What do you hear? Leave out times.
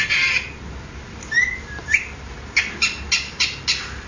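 Indian ringneck parakeet calling in a string of short squawks and chirps, several bending up and down in pitch.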